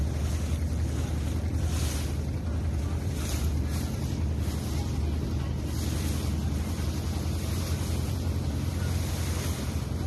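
Steady low drone of a small boat's engine, with water rushing past the hull and wind buffeting the microphone.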